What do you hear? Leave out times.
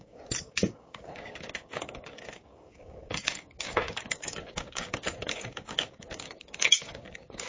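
Metal tongs clinking and scraping against a plastic jar and small steel block-plane parts.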